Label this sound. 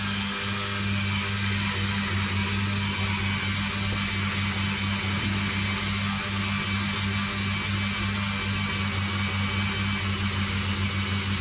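rotary tool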